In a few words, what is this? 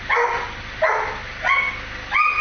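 dog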